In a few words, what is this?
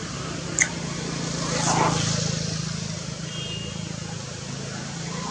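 vehicle engine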